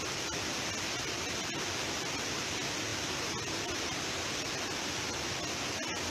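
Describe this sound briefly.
Flash-flood torrent of muddy water pouring over a waterfall: a loud, steady rushing of churning floodwater.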